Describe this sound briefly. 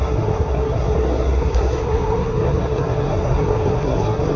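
Diesel engine idling, a steady low hum heard from inside a semi truck's cab.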